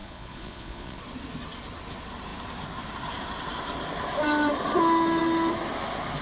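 Miniature-railway model of a Class 66 diesel locomotive sounds its horn twice as it rolls past: a short lower note, then a longer higher one. Under the horn, the small train's wheels rumble on the track and grow louder as it approaches.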